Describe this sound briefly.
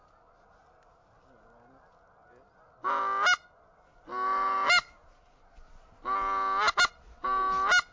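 Short-reed goose call blown by a hunter to bring in Canada geese.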